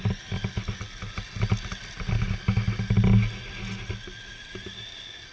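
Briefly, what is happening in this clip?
Radio-control Tamiya CC01 truck on rubber tracks driving over a dirt trail, its electric motor and gears whining steadily, the pitch drifting a little with speed.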